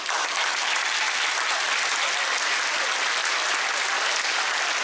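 Audience applauding, loud and steady, starting suddenly.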